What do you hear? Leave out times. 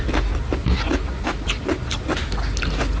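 Close-miked chewing and crunching of a mouthful of food, with raw cucumber among it.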